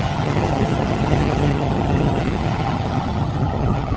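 JR 209-series electric commuter train pulling into a station platform and slowing to a stop. Its low running noise fades gradually as it comes to rest.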